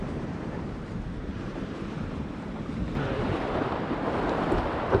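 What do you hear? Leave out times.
Wind noise on the microphone over breaking surf.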